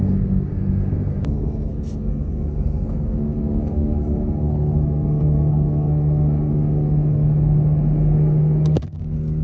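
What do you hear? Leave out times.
Car driving, heard from inside the cabin: a steady low rumble whose pitch shifts a few times.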